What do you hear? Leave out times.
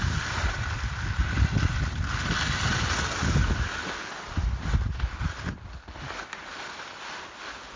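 Wind buffeting a phone's microphone while skiing downhill, over the steady hiss of skis sliding on snow.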